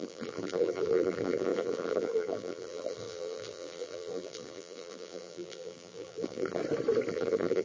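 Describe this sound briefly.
A scuba diver's exhaled bubbles from the regulator, heard underwater.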